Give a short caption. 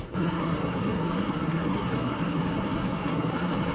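A few plastic clacks as an air fryer is set.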